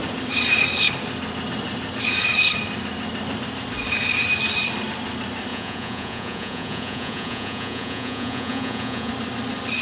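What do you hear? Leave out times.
Meat band saw running with a steady hum, its blade giving short, high-pitched rasping bursts again and again as it cuts through beef short rib bones.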